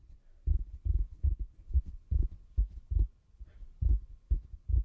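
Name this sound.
sponge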